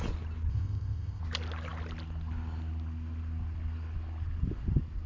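Spinning reel being cranked steadily to retrieve the lure, a low steady whir, with a couple of light clicks.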